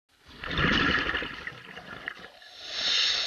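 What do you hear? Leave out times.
Scuba diver breathing through a regulator underwater.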